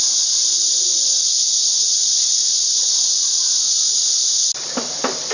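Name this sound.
hiss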